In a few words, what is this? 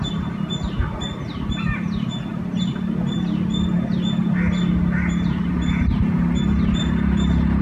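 birds, train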